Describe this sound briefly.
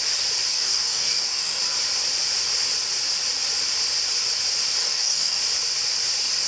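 Steady rush of running water, unbroken throughout, with a strong high hiss.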